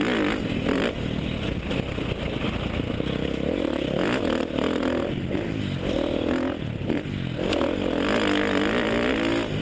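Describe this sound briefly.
KTM 350 SX-F single-cylinder four-stroke dirt bike engine running under way. Its pitch rises and falls as the throttle is worked and the gears change, with rattling and wind noise from riding over rough dirt. The engine is new and on its break-in ride.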